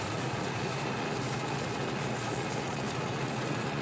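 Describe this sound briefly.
Two-stroke snowmobile engine running steadily while the sled travels along a trail, heard from on board.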